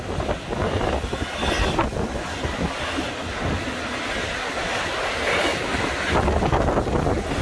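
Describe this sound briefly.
Intermodal freight train's container cars rolling past on the rails, a steady rolling rumble of wheels, with wind on the microphone.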